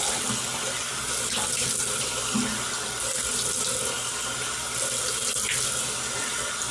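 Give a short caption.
Bathroom sink tap running steadily while a face mask is rinsed off by hand.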